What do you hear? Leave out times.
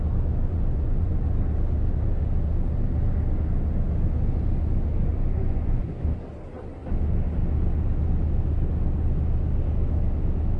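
Steady low rumble of a boat's engine mixed with wind buffeting the microphone, with a few brief dips where it drops away for a moment.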